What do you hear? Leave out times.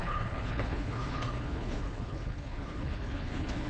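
City street traffic: vehicle engines running with a steady low rumble.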